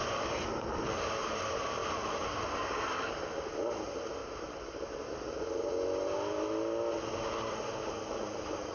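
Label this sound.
motorcycle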